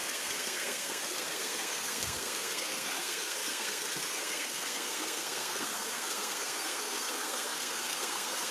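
Shallow rocky river running steadily, water rushing and rippling over stones in a small riffle.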